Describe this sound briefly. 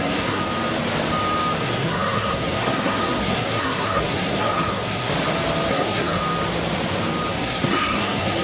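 Cat 320DL excavator's six-cylinder diesel running steadily under digging load, over a constant roar of background noise.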